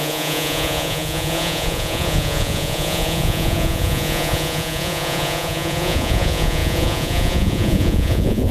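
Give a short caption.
DJI Inspire quadcopter's motors and propellers whining steadily as it hovers.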